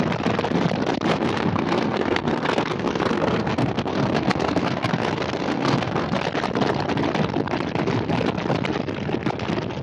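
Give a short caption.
Steady wind rush over the microphone of a camera riding on a moving motorcycle, mixed with the motorcycle's engine and road noise.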